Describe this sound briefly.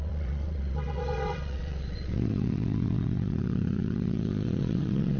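Road traffic.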